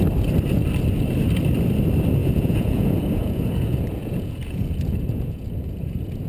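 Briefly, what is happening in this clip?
Rushing wind on a helmet-mounted GoPro and mountain bike tyres rumbling over a dirt and grass trail at speed, with a few sharp knocks from bumps.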